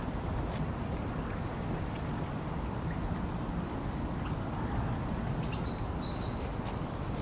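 Steady rush of a river swollen and overflowing after heavy rain, with a small bird chirping a few short notes about three and five seconds in, and a few faint clicks near the start and end.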